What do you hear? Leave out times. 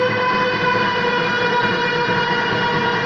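A single steady pitched drone held unchanged within a metalcore track's intro.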